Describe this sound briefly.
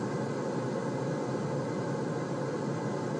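Steady white-noise track with most of its weight in the low range, a deep, even rushing sound that does not change at all.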